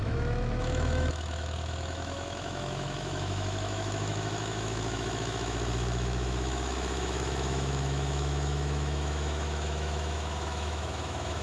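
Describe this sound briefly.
Ursus C-360 tractor's four-cylinder diesel engine working hard under dynamometer load with its turbocharger disconnected, its pitch slowly rising over most of the run.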